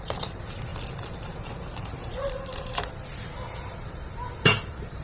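Wooden spoon stirring thick bean broth in a pot, with faint scrapes and clicks and one sharp knock near the end.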